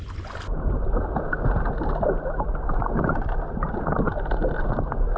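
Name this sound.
water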